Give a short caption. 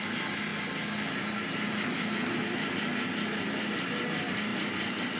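Wet stone-cutting saw cutting black bacan gemstone rough into small squares.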